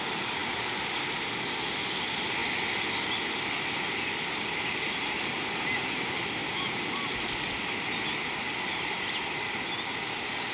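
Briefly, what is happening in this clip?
Steady outdoor ambience: an even hiss throughout.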